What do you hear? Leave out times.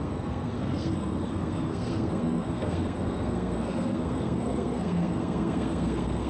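Harbourside ambience: a steady low rumble with a distant engine drone that slowly grows louder, and faint high bird chirps scattered through it.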